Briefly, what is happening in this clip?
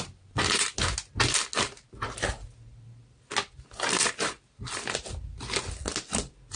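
Thick, glossy brown slime being kneaded, folded and pressed by hand, giving irregular sticky clicks, crackles and small pops.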